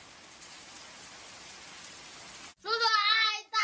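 Steady rain, an even hiss with no distinct drops or rhythm. About three seconds in it cuts off abruptly and a child's high voice begins speaking.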